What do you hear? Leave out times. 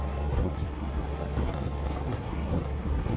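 Tohatsu 9.8 hp outboard motor running at a steady speed, pushing an inflatable boat along.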